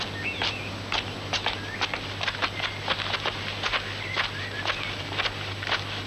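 Footsteps of two people walking on outdoor stone steps: a run of quick, sharp steps, about four a second. A few short high chirps and a low steady hum sit beneath them.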